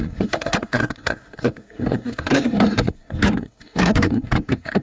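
Handling noise on a small camera's built-in microphone: rapid, loud knocks and rubbing as the camera is grabbed and jostled.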